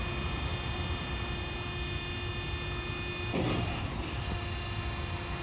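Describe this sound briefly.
Hydraulic bifold hangar door opening, its drive running with a steady hum.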